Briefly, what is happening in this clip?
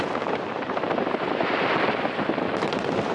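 Fireworks display: a dense, continuous rumble and crackle of many shells bursting.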